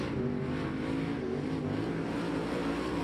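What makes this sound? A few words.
race car engine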